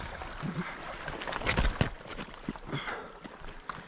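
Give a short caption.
Footsteps in waders splashing and scraping through shallow water over flat rock, in irregular steps.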